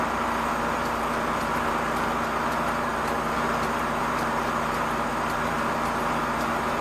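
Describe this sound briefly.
High-pressure drain jetter's engine-driven pump running steadily with a constant hum, powering the hose fed into the stormwater pipe.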